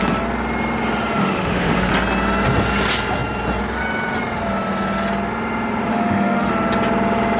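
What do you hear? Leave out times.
Garbage truck diesel engine and hydraulics running with a steady whine as the side-loader's hopper is packed with green waste.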